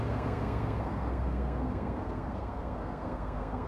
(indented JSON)
{
  "title": "大圳路 Dazun Rd., Zhongli Dist. - traffic sound",
  "date": "2017-08-02 15:02:00",
  "description": "Under the highway, traffic sound\nZoom H2n MS+XY",
  "latitude": "24.99",
  "longitude": "121.23",
  "altitude": "109",
  "timezone": "Asia/Taipei"
}